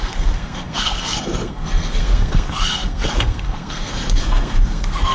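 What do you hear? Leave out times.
Baitcasting reel being cranked in several short raspy bursts, over a low rumble on the microphone.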